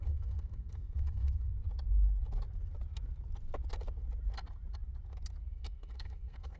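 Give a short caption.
Plastic wiring-harness connectors being unclipped and pulled from the back of a factory car radio: scattered small clicks and rattles of plastic plugs and wires, over a low steady rumble.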